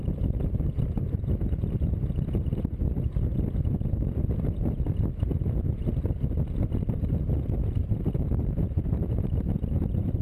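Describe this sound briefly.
Steady low rumble of wind on the microphone mixed with vehicle and road noise, from a vehicle driving at speed on an open road.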